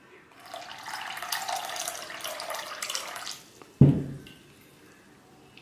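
Cold water running and splashing through a mesh sieve as cooked sago pearls are rinsed and stirred, for about three seconds. Then a single loud low thump about four seconds in.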